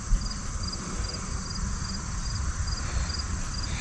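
Insects chirping faintly outdoors, a short high chirp repeating about twice a second over faint low background noise.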